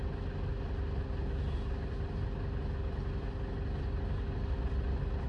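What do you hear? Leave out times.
Optare Solo SR single-deck bus running: a steady diesel engine drone with a low rumble.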